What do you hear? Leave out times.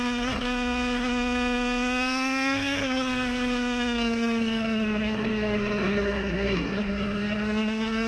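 Motorcycle engine under way, heard from the bike.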